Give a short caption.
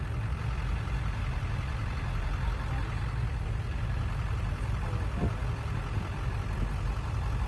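Motor vehicle engine idling, a steady low rumble.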